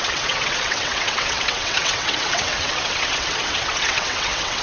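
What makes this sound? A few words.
rain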